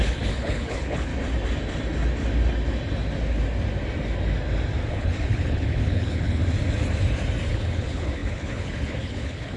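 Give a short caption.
Freight cars of a long freight train rolling past at track speed: a steady rumble and clatter of steel wheels on the rails.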